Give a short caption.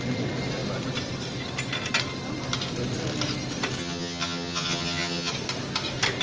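Filet mignon sizzling in a copper pan on a tableside burner, flambéed with cognac.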